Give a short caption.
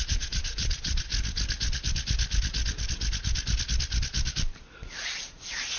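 Hand sounds made right at a condenser microphone.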